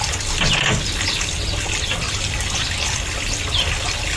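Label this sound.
rooster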